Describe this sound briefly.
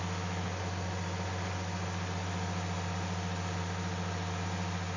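The 49 hp Yanmar diesel engine of a Cooks AC3649 portable hydraulic sawmill running at a steady, even speed while its hydraulics work the log loader.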